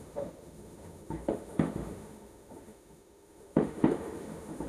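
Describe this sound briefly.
Aerial fireworks bursting.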